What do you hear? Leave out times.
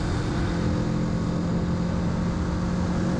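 2021 Kawasaki Z650's parallel-twin engine running under way, its pitch stepping up and down with the throttle.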